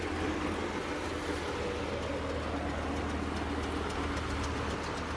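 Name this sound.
truck engine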